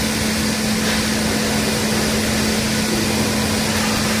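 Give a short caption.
Steady background hum of a factory workshop: one low even tone under a broad hiss.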